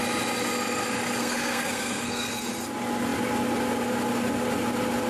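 Narrow benchtop belt sander running steadily, its motor hum and belt whir mixed with the hiss of a forged steel knife blade being ground against the abrasive belt. About two and a half seconds in, the higher whine fades and the grinding hiss fills in.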